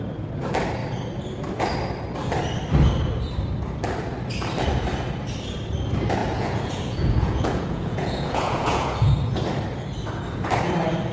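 Squash rally: a sharp knock about every second as the rubber ball is struck by the racquets and hits the walls of the court.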